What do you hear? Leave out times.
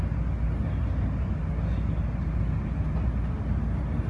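Steady low rumble and hiss inside a car of the Incheon Airport maglev train as it runs along its elevated guideway.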